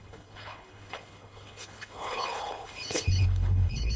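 A mobile phone starts ringing suddenly about three seconds in, loud, a ringtone tune of low steady notes with beeping high tones above them.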